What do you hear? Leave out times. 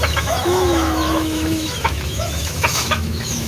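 Caged roosters clucking in short, repeated held calls.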